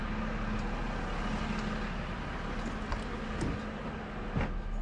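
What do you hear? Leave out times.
Refuse truck's diesel engine idling steadily, with a few knocks as the cab is entered.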